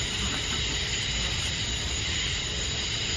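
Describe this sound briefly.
Crickets and other night insects calling in a steady chorus, a dense high-pitched trilling, over a low steady rumble.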